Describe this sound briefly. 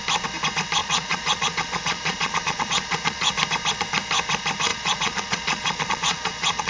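Hitachi DK505-2 26 MB stepper-motor hard drive.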